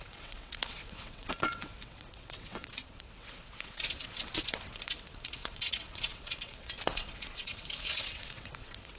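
Steel chain of a campfire cooking tripod clinking and jangling as it is handled by hand, with single sharp clinks early on and busier jangling from about three and a half seconds in.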